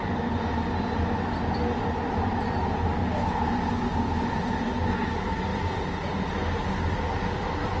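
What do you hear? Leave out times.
SkyTrain car running at speed along its guideway, heard from inside the car. It makes a steady rumble with a low hum and a high whine laid over it. The train is driven by linear induction motors.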